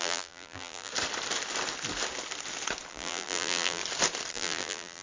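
Clear plastic cereal bag liner crinkling irregularly as it is handled and shaken.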